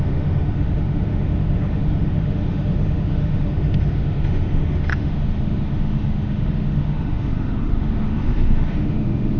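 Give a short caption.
Mercedes-Benz Citaro city bus engine idling steadily while the bus stands still.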